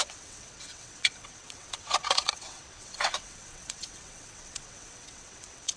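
Sharp clicks and short rattles of a compact camping gas stove being handled: a small plastic case opened and the stove's metal arms unfolded by hand. The clicks come singly and in two quick clusters, about one and a half and three seconds in.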